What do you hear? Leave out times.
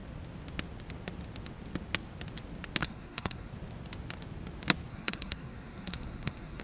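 Wood campfire crackling, with irregular sharp pops over a faint steady hiss.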